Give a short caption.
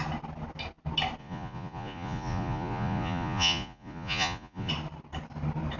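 Scattered clicks and small clatters of hands working the CDI box connector and wiring harness on a Honda XR50 pit bike frame.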